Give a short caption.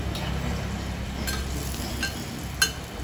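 Scattered light clinks over a low steady hum.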